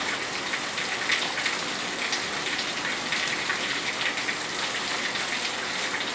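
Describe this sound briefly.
Heavy rain falling steadily on pavement and yard: an even hiss with a dense patter of individual drops.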